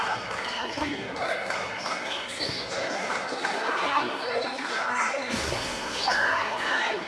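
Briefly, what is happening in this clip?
Basketball being dribbled on a hard gym floor during play, with players calling out to each other, all echoing in a large sports hall.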